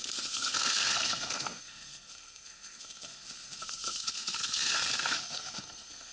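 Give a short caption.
Mountain bike tyres rolling and crunching through a thick layer of dry leaves on a forest trail, in three swells as riders come past.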